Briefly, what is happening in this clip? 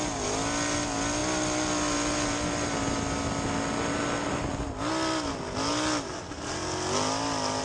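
410 sprint car V8 heard from the cockpit, racing at full throttle on a dirt oval.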